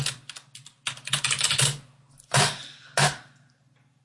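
Computer keyboard typing: quick runs of key clicks, then two louder strokes in the second half.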